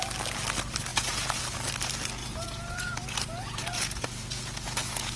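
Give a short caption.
Macaques pulling bananas and plastic-wrapped snack packets from a pile.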